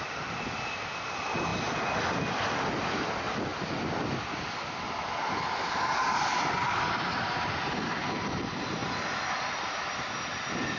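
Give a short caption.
Jet airliner engines running at taxi power.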